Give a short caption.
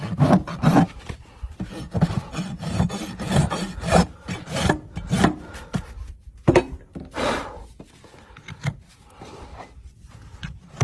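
Farrier's hoof rasp filing a horse's hoof.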